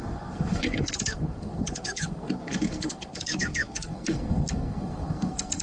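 Small songbirds chirping in several quick bursts of short, high, downward-sliding notes, starting about a second in, over a low rumble of wind on the microphone.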